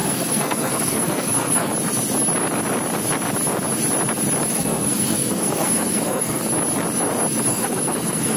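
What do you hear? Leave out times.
Rigid inflatable speedboat under way at speed: a steady engine drone mixed with the rush of wind and water.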